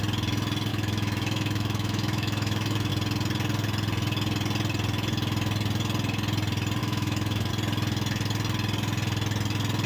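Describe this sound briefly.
Engine of a motorized outrigger boat (bangka) running steadily under way: a loud, even low drone that holds the same pitch throughout.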